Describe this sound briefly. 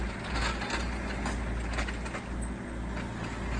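Diesel engine of heavy digging equipment running at a steady speed, with scattered sharp clanks and knocks.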